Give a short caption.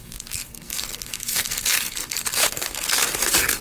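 Foil trading-card pack wrappers of 2015-16 Panini Prizm basketball being torn open and crinkled, in irregular bursts through the whole stretch, with a faint steady low hum underneath.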